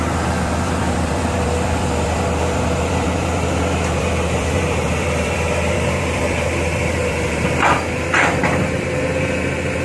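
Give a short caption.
Diesel engine of a Kobelco SK07 long-reach excavator running steadily while the machine moves along.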